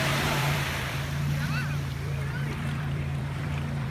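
Ocean surf breaking and washing through the shallows, a loud hiss in the first second that then eases, over a steady low hum and faint distant voices of people in the water.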